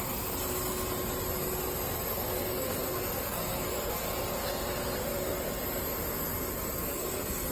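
Steady rushing roar of aircraft engine noise with a faint, steady whine running through it.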